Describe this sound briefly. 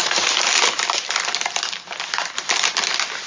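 Wrapping crinkling and crackling in quick, close-packed ticks as a small advent gift is unwrapped by hand.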